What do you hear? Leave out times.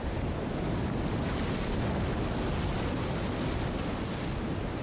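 Whitewater rapids rushing steadily, heard close up through an action camera's microphone.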